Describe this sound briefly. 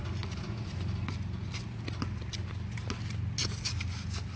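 A basketball being dribbled on a hard outdoor court.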